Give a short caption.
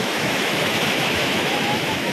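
Sea surf breaking and washing up a sandy shore in a steady rush, with wind on the microphone.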